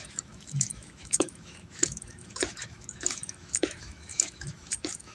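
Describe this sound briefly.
Handling noise from a hand-held phone carried while walking.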